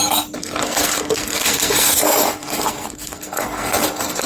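Hands rummaging in a cardboard accessory box: plastic parts bags crinkling and small metal brackets clinking against each other, irregular rustles and clinks, loudest about two seconds in.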